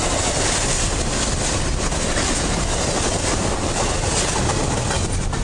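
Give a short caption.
Double-stack intermodal well cars rolling past at close range: a loud, steady noise of steel wheels running on the rails.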